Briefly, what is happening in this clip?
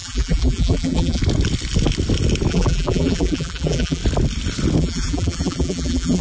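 Beef steak sizzling on a hot stone slab over a wood fire, a steady hiss throughout.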